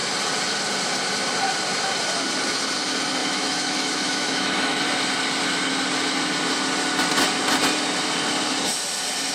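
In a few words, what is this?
machinery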